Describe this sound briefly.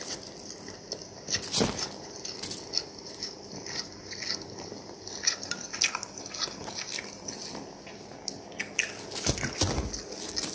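Irregular close rustling, scratching and small clicks as a cat bites and paws at a feather wand toy, the feathers and beads brushing against fabric.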